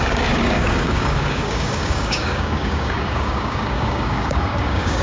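Steady road traffic noise from a main highway: passing vehicles with a low rumble.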